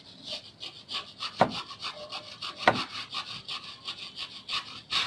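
A rubber eraser rubbed quickly back and forth along the gold contact edge of a desktop RAM stick, about three or four short scraping strokes a second, to clean off the carbon build-up blamed for the computer powering on with no display. Two sharper knocks stand out about one and a half and three seconds in.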